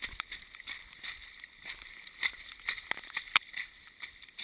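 Running footsteps splashing and squelching through mud and running water on a rain-soaked dirt trail: a quick, uneven series of sharp splats, the loudest about three and a half seconds in.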